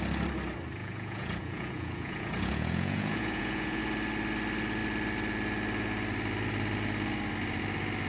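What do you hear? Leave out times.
Powertrac tractor's diesel engine revving up and dropping back again and again as it hauls a heavily loaded trolley.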